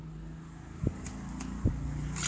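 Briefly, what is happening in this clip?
Handling noise from a vintage Leitz flash unit being twisted and pulled apart by hand: irregular low thumps and knocks.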